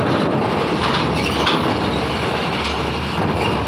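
Box truck driving up the steel loading ramp into a roll-on/roll-off ferry. Its diesel engine runs under load and its tyres rumble over the steel grating and ramp plates.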